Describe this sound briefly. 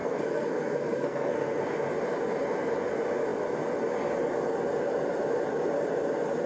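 TS8000 air/propane torch burning steadily, firing into a Kaowool-lined stacked brick furnace to heat a crucible: a steady rushing noise with a few faint ticks.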